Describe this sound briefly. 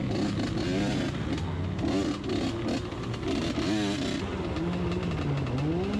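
Off-road vehicle engine running while riding, revving up and down in pitch, with scattered rattling knocks over rough ground.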